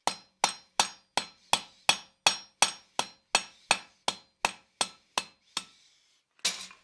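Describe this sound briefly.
Blacksmith's hand hammer striking a red-hot iron nail blank on a steel anvil.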